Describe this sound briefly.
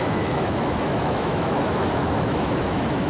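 F/A-18 jet engines running with a high whine.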